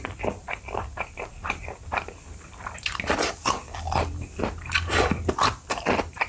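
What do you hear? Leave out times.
A person chewing a mouthful of food close to the microphone: a dense, irregular run of short chewing clicks with a few brief pauses.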